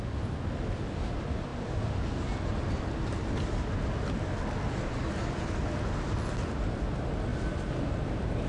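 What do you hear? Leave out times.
Steady low rumble of an MRT station concourse's ambience.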